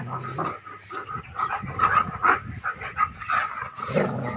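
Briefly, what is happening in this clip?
Two German Shepherds growling at each other in short, repeated growls as they wrestle and roll.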